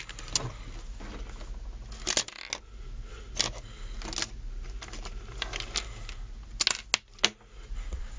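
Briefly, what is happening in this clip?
Plastic and metal Beyblade tops and B-Daman toys clicking and clattering as they are picked up and moved by hand.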